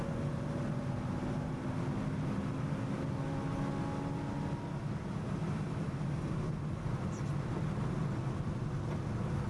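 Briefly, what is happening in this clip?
Porsche Boxster S race car's flat-six engine heard from inside the cabin under hard acceleration. Its pitch climbs in long pulls, dropping back at each gear change, over a steady rush of road and wind noise.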